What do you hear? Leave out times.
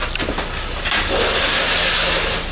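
Cotton rag rubbing over the oiled cedar ribs and planks of a canoe, wiping up excess linseed oil: a few long swishing strokes.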